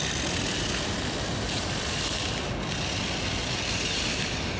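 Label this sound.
RC car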